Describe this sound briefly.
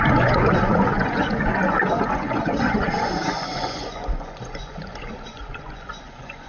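Scuba diver's exhaled breath bubbling out of the regulator, heard underwater through a GoPro housing.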